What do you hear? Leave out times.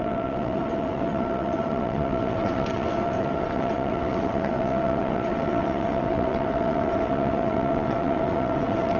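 SNCF electric locomotive of a TER train with VR2N double-deck coaches idling: a steady machine hum with a constant whine, slowly growing louder.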